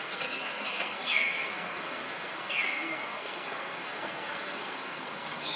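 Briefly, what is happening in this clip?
Four short high-pitched calls, each falling sharply in pitch, with two brief buzzy trills between them, over a steady outdoor hiss.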